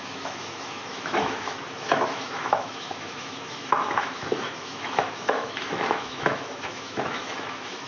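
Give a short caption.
Hands mixing pakora batter of chopped onion, greens and flour in a plastic bowl.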